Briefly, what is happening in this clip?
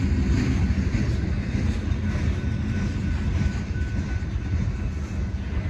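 Freight train of covered hopper and tank cars rolling past: a steady low rumble of steel wheels on the rails.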